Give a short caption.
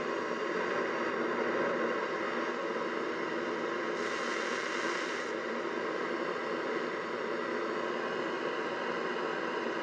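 Radio static: a loud, steady hiss from a radio tuner board with no station tuned in, played through a small test speaker driven by the rebuilt TDA7057 amplifier.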